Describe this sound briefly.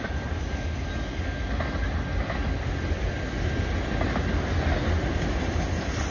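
Auto-rack freight cars rolling past close by: a steady heavy rumble of steel wheels on rail with clickety-clack over the track.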